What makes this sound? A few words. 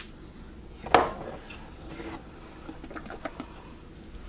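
griddle sizzle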